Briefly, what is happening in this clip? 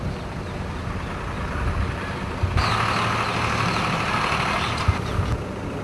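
Outdoor background noise: a steady low rumble.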